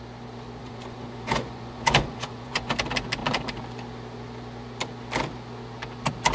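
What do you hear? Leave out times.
Scattered clicks and light knocks of hands handling a car's floor shifter assembly and its plastic trim and wiring, over a steady low hum.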